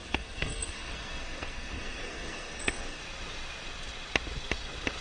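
Motorcycle ridden slowly through traffic, its engine running low under a steady rumble of wind on the helmet microphone, with a scatter of sharp clicks.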